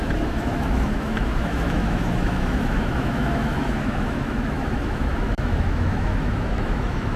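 Busy city street ambience: a steady wash of road traffic with the murmur of a passing crowd, broken by a split-second dropout nearly five and a half seconds in.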